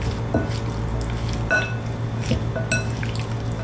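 Shredded carrots being mixed in a glass mixing bowl with a silicone spatula and chopsticks, the utensils clinking against the glass several times, a few of the clinks ringing clearly.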